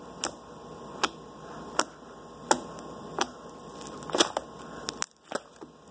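Slime being poked and pressed with fingers, giving short sticky pops and clicks at a little under one a second.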